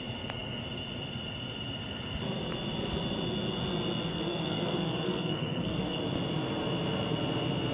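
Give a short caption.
Airplane passing overhead at night.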